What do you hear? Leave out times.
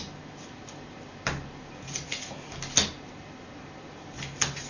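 A tarot deck being shuffled and handled by hand.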